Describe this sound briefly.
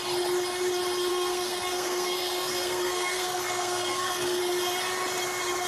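MECO cordless handheld vacuum cleaner's motor running steadily with a high hum as it is worked over carpet.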